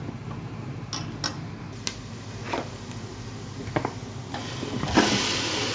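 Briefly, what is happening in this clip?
Broccoli florets sizzling in a hot stainless steel pan.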